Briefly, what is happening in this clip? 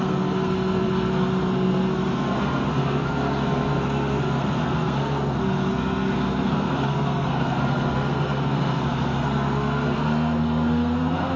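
Unlimited hydroplane's Lycoming T55 turbine engine running loud, heard onboard, with a thin high whine over a dense rushing noise.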